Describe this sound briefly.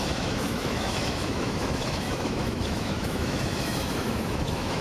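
Intermodal freight train's double-stack well cars and trailer flatcars rolling past close by: loud, steady wheel-and-rail noise with a regular clickety-clack of wheels over the track.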